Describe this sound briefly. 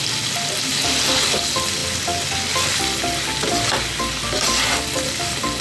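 Pork and vegetables sizzling in a wok while a wooden spatula stirs and scrapes through them, with occasional sharp knocks of the spatula against the pan.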